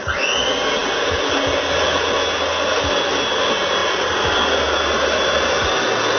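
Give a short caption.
Electric hand mixer running with a steady whine as its beaters whisk eggs in a bowl.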